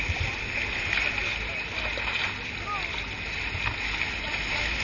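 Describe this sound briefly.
Water rushing steadily along a moving boat's hull at the bow, with wind buffeting the microphone.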